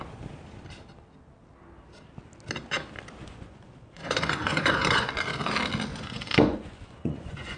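Handheld roller glass-and-tile cutter scoring a glass tile along a wooden straightedge: a scratchy scrape lasting about two seconds past the middle, ending in a sharp click, with a few light knocks from handling before and after.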